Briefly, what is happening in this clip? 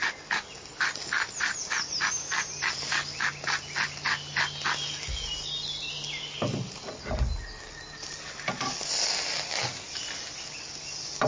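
Iberico bellota pork presa sizzling on a hot cast-iron grill grate, a steady hiss with crackles as the fat renders.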